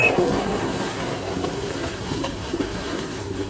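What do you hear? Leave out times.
A low, steady rumbling drone that slowly fades.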